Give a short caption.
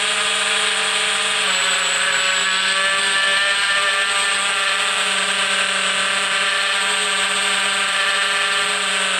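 Electric motors and propellers of a small multirotor drone whining steadily as it flies, recorded from the drone's own camera. The pitch swings as the motors spin up at takeoff.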